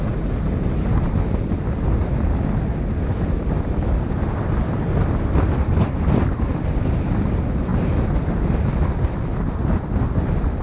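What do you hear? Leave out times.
Steady wind noise buffeting the microphone of a GoPro on a moving car, over low road and engine noise.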